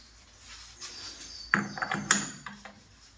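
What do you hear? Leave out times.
Metal transmission parts knocking and clinking as a splined gear assembly is handled and set down into the aluminium case of a 6T41 six-speed automatic transaxle.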